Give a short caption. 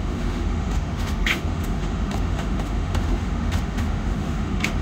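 A tiny spoon stirring dry powder in a miniature stainless-steel pot, giving irregular light clicks and scrapes against the metal, over a steady low hum.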